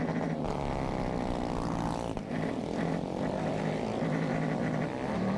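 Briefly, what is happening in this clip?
Motorcycles in a group ride, the nearest being the rider's own Tiger, revved over and over.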